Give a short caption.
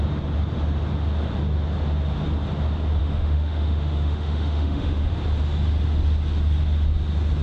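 BR Standard Britannia Class 4-6-2 steam locomotive pulling away from a station stop: steam hissing over a constant low rumble.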